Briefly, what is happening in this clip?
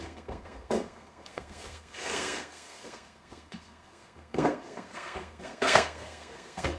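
Cardboard boxes being handled: an inner box worked out of its outer shipping carton, cardboard rubbing and scraping against cardboard, with several knocks of the boxes against the desk.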